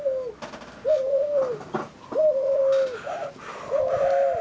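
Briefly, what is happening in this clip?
Barbary doves cooing.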